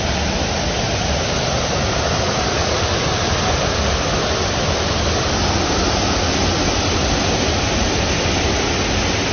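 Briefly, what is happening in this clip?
Waterfall rushing steadily, an even unbroken noise of falling water.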